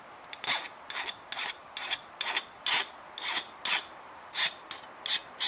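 Hand file rasping over the end of a copper lug in quick short strokes, about two to three a second, lightly rounding off its edges.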